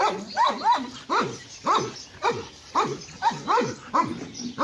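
German Shepherd dog yelping in a quick series of about a dozen short calls, each dropping in pitch, roughly two a second.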